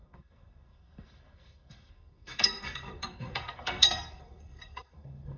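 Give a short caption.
Hammer smacking the steel steering knuckle to break the upper ball joint's taper loose.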